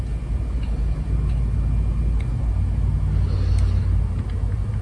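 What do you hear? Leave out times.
A few faint clicks and ticks of a small screwdriver working the metering-lever screw into a carburetor body, over a steady low hum.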